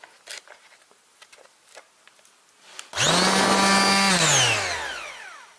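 Bosch PSM 80 A electric detail sander switched on briefly while held free of the work: the motor starts at full speed, runs with a steady whine for about a second, then is switched off and winds down, its pitch falling as it fades. Light handling clicks come before it.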